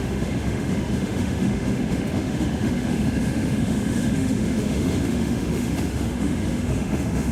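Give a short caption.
Freight train of open gondola wagons rolling past at speed: a steady rumble of steel wheels on rail, with the clickety-clack of wheels crossing rail joints.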